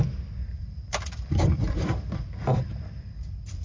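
A hand clearing dirt and grit from around a fuel pump's top plate in an open access hole: a few short scrapes, rubs and light taps, spaced out.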